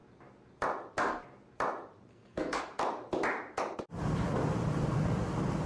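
A small group clapping slowly: single claps about a second apart that quicken to several a second, then cut off abruptly about four seconds in. A steady restaurant background din follows.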